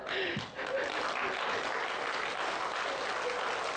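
Audience applauding, beginning about half a second in and continuing as dense, steady clapping.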